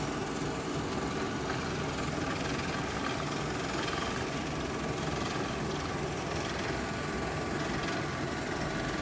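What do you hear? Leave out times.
Road construction machine running loud and steady, its engine and mechanism giving a continuous mechanical clatter with a steady hum.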